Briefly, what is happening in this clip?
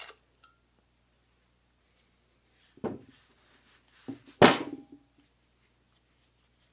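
Metal parts of a winch's planetary gearbox being handled and pulled apart.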